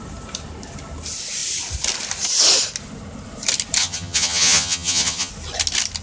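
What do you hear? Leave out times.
Thin plastic shopping bag crinkling and crackling in irregular bursts as a cat paws and bites at it from inside.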